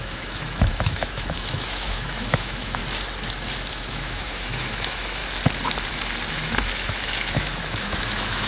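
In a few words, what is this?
hiss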